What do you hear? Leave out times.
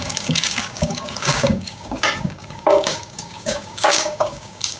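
Packaging being handled while unboxing a soundbar: plastic wrap crinkling and tearing, with irregular rustles and knocks of cardboard.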